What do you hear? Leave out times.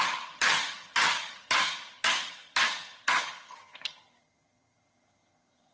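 Hammer striking a metal fuel-pump lid to seat it.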